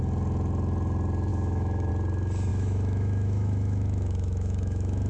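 Engine of a small vehicle running steadily at an even speed, a loud, constant hum.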